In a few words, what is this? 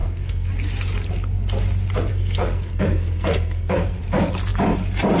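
footsteps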